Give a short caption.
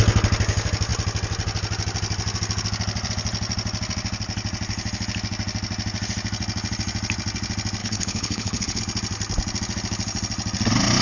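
ATV engine running with fast, even firing pulses.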